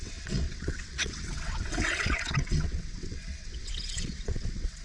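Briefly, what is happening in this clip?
Underwater sound of a diver handling a speared barracuda.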